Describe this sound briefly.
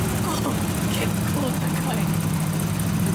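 Vespa 946 scooter's single-cylinder engine idling steadily while the scooter stands still.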